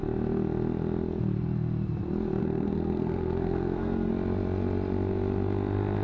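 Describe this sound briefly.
Suzuki GSX-R150's single-cylinder engine running through a WRX GP5 full-system aftermarket exhaust while riding.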